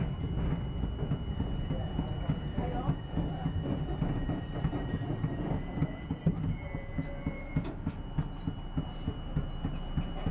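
R42 New York City subway car running along elevated track, its wheels clattering over the rail joints above a steady rumble. A thin high whine comes in briefly about halfway through.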